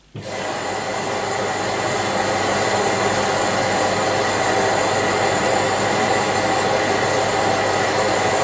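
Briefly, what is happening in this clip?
AEG Lavamat Protex L72475FL washing machine running a stage of its wash programme.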